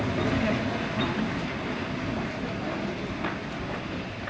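Glasgow double-deck electric tramcar running along the rails, its wheels and running gear rumbling over the track. The sound fades slowly as the tram moves away.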